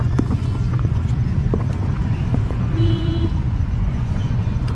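Rhesus macaques rummaging in a cardboard box of pomegranates: scattered clicks and knocks of fruit and cardboard over a steady low rumble. A brief squeak comes about three seconds in.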